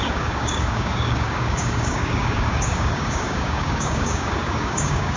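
Insects chirping in short, high pulses about twice a second, over a steady low background rumble.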